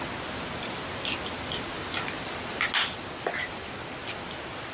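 A kitten eating from a bowl: faint, scattered chewing clicks, with one sharp click about three seconds in.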